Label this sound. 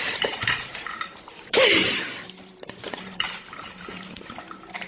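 dog eating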